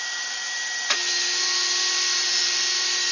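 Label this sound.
table saw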